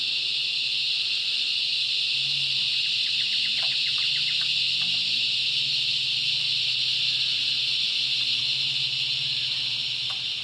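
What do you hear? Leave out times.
Eastern double drummer cicadas (Thopha saccata) singing.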